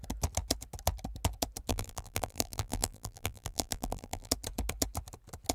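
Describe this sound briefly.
Hard, fast typing on a laptop keyboard.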